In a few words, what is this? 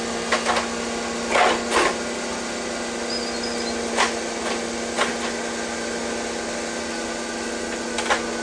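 machine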